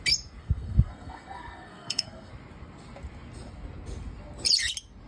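Caged lovebirds giving short, shrill chirps: four sharp calls spread out, the longest cluster about four and a half seconds in. A dull low thump comes about a second in.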